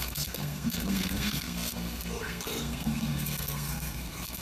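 Cardboard and plastic blister packaging of a toy car crinkling and clicking as it is handled and pulled apart, in scattered short crackles.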